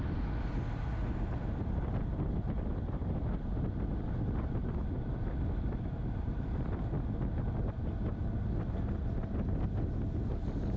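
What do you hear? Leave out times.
Steady wind rushing over the microphone of a camera on a road bike riding fast downhill.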